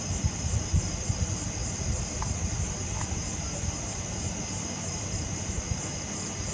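Night-time crickets chirping in a continuous, steady high trill, with soft low bumps and rumble near the start.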